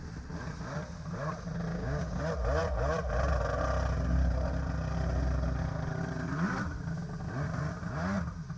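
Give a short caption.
Stand-up jet ski's two-stroke engine running and revving up and down over choppy water, with splashing.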